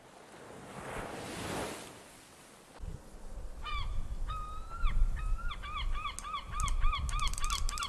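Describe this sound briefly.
Sea surf and wind rumbling, with a bird giving two long runs of rapid, repeated short calls.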